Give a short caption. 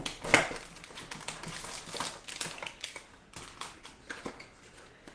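Hands opening a cardboard trading-card box: the inner box sliding and rubbing in its sleeve.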